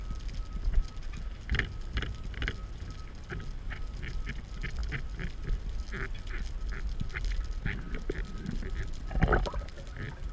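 Rubber gloves rubbed against a speargun's latex rubber bands underwater, making a series of short, irregular squeaks, several a second, with one longer, lower squeak near the end. It is a noise made on purpose to draw curious trevally closer.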